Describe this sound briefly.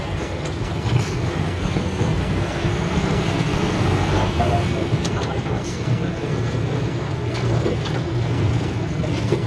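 A bus or minibus engine running steadily at low speed, heard from inside the cab, with street voices and traffic around it.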